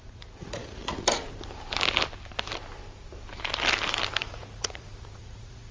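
Plastic piping bag crinkling in two rustling bursts as it is handled, with a few sharp clicks near the start as scissors snip off its tip.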